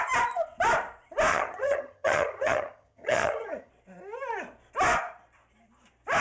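German Shorthaired Pointer barking repeatedly, about a dozen loud barks, several in quick succession early on, with a wavering, gliding cry about four and a half seconds in.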